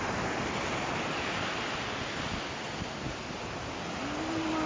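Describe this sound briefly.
Ocean surf breaking and washing up a sandy shore, a steady rushing. Over it a voice hums a slow tune in long held notes that come and go, with a wavering at the ends of some notes.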